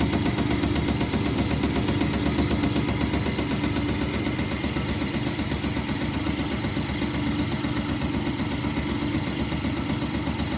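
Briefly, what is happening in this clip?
Caterpillar HEUI injector test bench running a test: the bench's pump motor runs steadily while the HEUI injector fires in a rapid, even ticking.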